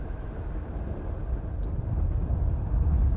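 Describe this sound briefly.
A car being driven.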